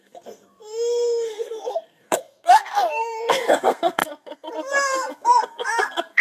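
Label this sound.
child laughter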